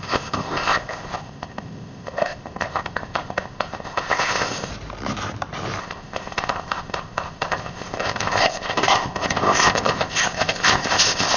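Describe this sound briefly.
Hands working a cardboard snack box and its foil inner pouch give a long run of crinkles, crackles and rips.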